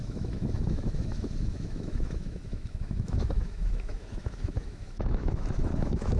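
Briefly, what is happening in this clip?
Wind buffeting the microphone of a bike-mounted action camera while riding a gravel bike over gravel and dirt trail, with a steady low rumble and frequent short knocks and rattles as the bike jolts over the rough surface.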